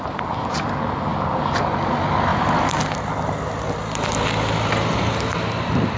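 A police van driving past: a steady engine hum with tyre noise, along with scattered light clicks and knocks.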